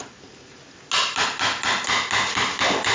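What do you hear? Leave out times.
Round wooden carver's mallet striking a gouge that cuts into limewood. A few light taps come first.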